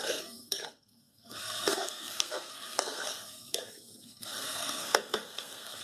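Metal spoon stirring and scraping through leafy vegetables in an iron kadai, with a light sizzle of the oil. The stirring stops briefly about a second in, and a few sharp clinks of the spoon on the pan come near the end.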